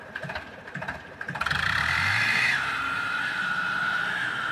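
Mahindra 595 Turbo tractor's diesel engine running, then revving up about a second in with a steady high whine: the hydraulic pump working under load to raise the tipping trailer's bed.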